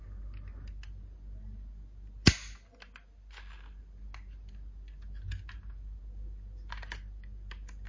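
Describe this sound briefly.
Small die-cast toy cars clinking and rattling against each other as they are handled in a box, in short scattered bursts.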